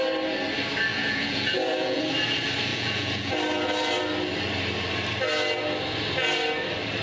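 CSX diesel locomotive sounding its horn in a string of blasts of varying length over the rumble and clatter of the passing intermodal train.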